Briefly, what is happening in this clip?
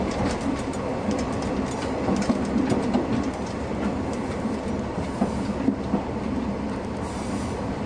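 A KiHa 120 diesel railcar's running noise, heard at the gangway between coupled cars: a steady rumble of wheels on rail with sharp clicks and knocks.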